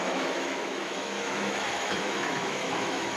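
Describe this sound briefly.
Dyson cordless stick vacuum cleaner running, a steady motor whine with suction noise.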